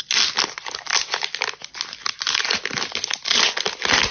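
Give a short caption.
Crinkly foil wrapper of a Pokémon trading-card booster pack being torn open by hand.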